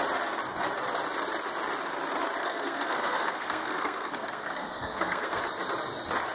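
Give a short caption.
Pink Fisher-Price toy lawnmower rattling and clattering as it is pushed across a hardwood floor, with a few short pauses.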